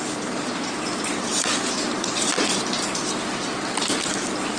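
Magic: The Gathering trading cards being handled and set down: two short, sharp taps a little under a second apart and a few faint ticks, over a low steady hiss.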